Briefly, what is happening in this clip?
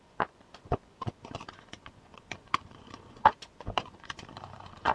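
Irregular clicks, taps and scrapes of hands handling cooling fans, wires and tools on a wooden table.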